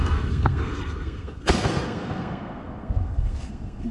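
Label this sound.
gunfire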